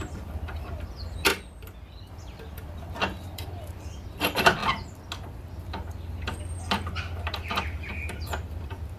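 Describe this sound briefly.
Garden secateurs snipping rose stems.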